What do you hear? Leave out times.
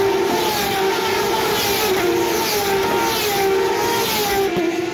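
A pack of Turismo Carretera race cars passing close by at speed. Many engines overlap, their pitches rising and falling as the cars accelerate and go by.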